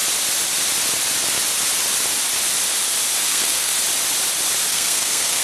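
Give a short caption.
Air plasma cutter (CUT 50 type) cutting steel plate.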